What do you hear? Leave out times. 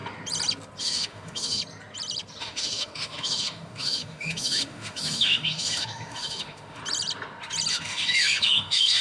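Budgerigars chirping around a nest of newly hatched chicks: a fast, steady run of short high chirps.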